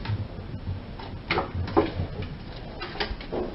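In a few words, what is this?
broom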